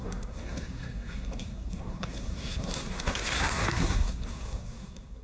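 Mountain unicycle rolling over dry pine needles and leaves on a forest trail, a dense crackling and crunching that grows louder as it passes close by about four seconds in, then fades away.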